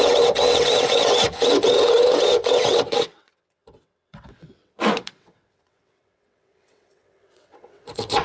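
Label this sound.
drill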